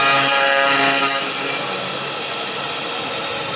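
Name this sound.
CNC router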